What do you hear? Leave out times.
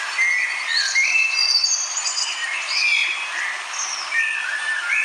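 Many small birds singing and chirping over the steady rush of a fast-flowing river.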